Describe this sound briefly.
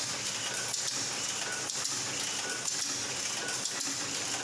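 Groz-Beckert automatic drawing-in machine running: a steady, dense clatter of rapid mechanical clicks and whirring.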